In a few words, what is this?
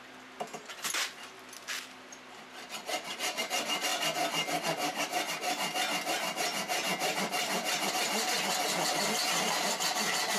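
hand saw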